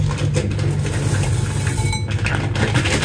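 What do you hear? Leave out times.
Kitchen utensil clatter: a spoon clicking and scraping against a bowl, with many small knocks throughout, over a steady low hum.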